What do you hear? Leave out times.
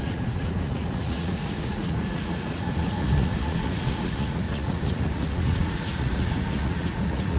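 AH-1 Cobra helicopter's turbine engine winding up at start-up.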